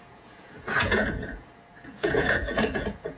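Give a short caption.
Plastic filament spool turning on a bare spool-mount rod with no spool holder fitted.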